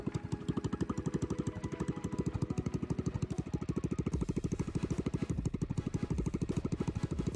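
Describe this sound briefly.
Predator 212cc single-cylinder four-stroke go-kart engine running steadily at a fast, even beat through a short open exhaust pipe. It is loud throughout.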